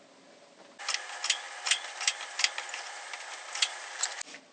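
Brother 260 bulky knitting machine with its ribber: a run of faint, irregular clicks, about three or four a second, as the metal needles on the beds are handled.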